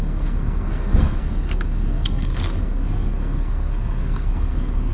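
Steady low outdoor background rumble, with a few faint short clicks and taps scattered through it.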